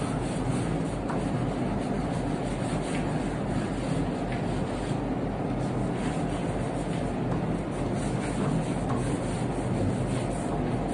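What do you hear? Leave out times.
Chalk writing on a blackboard: faint, continuous scratching of chalk strokes with a few light taps, over a low steady hum.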